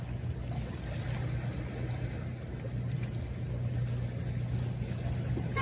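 Steady low drone of a boat engine, with a man's voice breaking in loudly at the very end.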